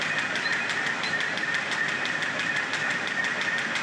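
Paper bag making machine running steadily: a continuous mechanical whir with a steady high whine and a fast, even ticking of its repeating cycle.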